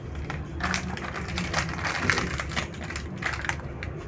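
Plastic snack wrapper of an Oreo biscuit packet crinkling as it is handled, a dense run of crackles from about a second in until shortly before the end.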